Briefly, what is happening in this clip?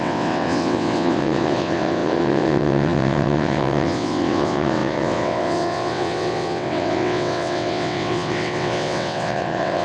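American Le Mans Series race cars' engines heard from trackside, rising and falling in pitch through the gears as they accelerate and brake past, several cars overlapping at once.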